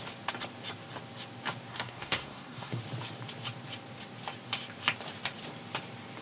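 Paper rustling with short scratchy taps as an ink blending tool is dabbed and rubbed along the edges of a paper envelope, and the envelope is turned in the hand. The taps come irregularly, with one sharper tap about two seconds in.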